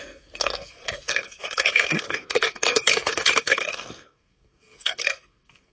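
Funko Soda collectible can being opened and handled: a quick run of plastic crinkles and clicks from the packaging, stopping about three and a half seconds in, with a short burst again near the end.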